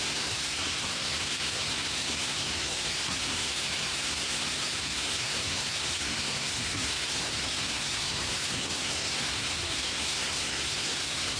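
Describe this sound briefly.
Hard rain falling steadily: an even, unbroken hiss with the odd louder single drop.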